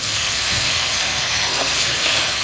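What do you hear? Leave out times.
Onion-tomato masala sizzling steadily in a metal kadai as the tomatoes cook down.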